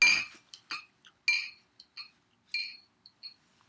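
A sharp clink with a high ringing tone, repeated about every half second or so by an echo delay, with the repeats mostly fading. Another sharp strike comes just at the end.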